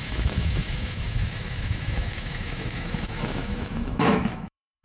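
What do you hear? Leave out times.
Hanger steak sizzling on the hot grate of a gas barbecue grill, a steady hiss.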